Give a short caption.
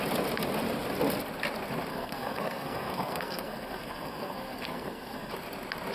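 Thin skim ice on a lake crackling and crunching as a canoe hull breaks through it, with scattered sharp cracks.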